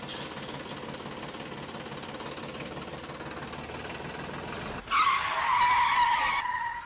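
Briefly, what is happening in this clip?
Small motor of a mini tractor model running steadily under load.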